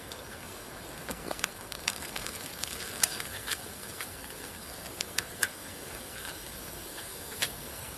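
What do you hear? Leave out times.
Small perforated metal panels of a folding pocket stove clicking and ticking as it is unfolded and fitted together by hand: irregular light metallic clicks, a few sharper ones among them.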